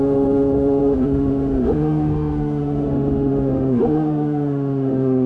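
Suzuki GSX-R750's inline-four engine running through an Akrapovic exhaust and Spark silencer while riding, heard from on the bike. A steady drone with two brief dips in pitch about two seconds apart, then the pitch sinks slowly as the revs come down.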